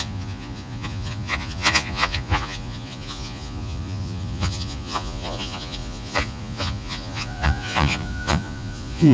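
A small cardboard box being handled and poked into, with scattered light clicks and rustles; two sharper clicks come about seven and a half seconds in.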